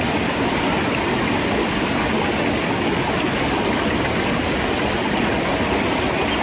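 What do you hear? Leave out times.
River water flowing, a steady rush of moving water.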